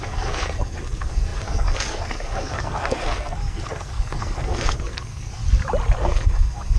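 Kayak paddle strokes: the blades dipping and pulling through the water with splashing and dripping about once a second, over water lapping along the hull and a steady low rumble.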